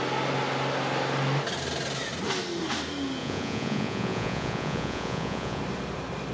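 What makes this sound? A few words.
tractor engine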